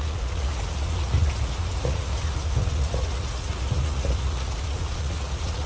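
Coconut-milk gulai of fern leaves, shrimp and tofu simmering in a wok, a steady bubbling patter as it cooks until done. A few soft knocks come as a ladle stirs it.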